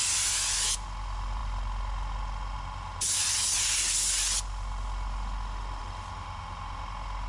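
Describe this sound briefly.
Compressed-air spray gun spraying clear coat: a few short spurts of hiss.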